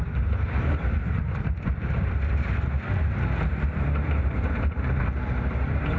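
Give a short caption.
Racing vehicle's engine running hard under way, its pitch wavering up and down with a few brief dips, over a steady rush of wind and road noise.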